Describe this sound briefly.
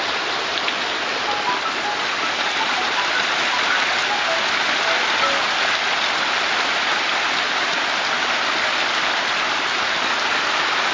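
Steady, dense splashing and pattering of water as a packed mass of hybrid magur catfish fry thrashes at the surface of a crowded tank while feeding.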